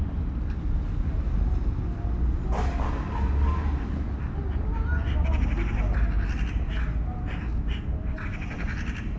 10 magpies in a tree